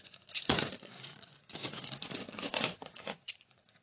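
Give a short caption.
Beyblade spinning top whirring and rattling against the plastic floor of its stadium.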